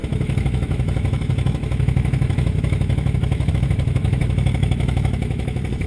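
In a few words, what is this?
ATV engine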